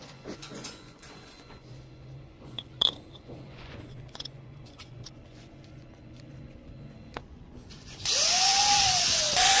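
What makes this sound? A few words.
angle grinder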